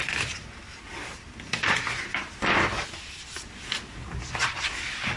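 Pages of a paper parts catalogue being turned by hand: a few soft papery rustles, with two sharper page flips close together near the middle.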